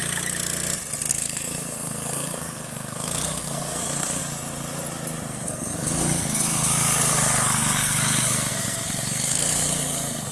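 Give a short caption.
Go-kart's Predator 212cc single-cylinder engine, fitted with a 22mm Mikuni carburettor and with its governor disabled, revving up and down as the kart accelerates and backs off. Loud stretches of open throttle alternate several times with quieter dips.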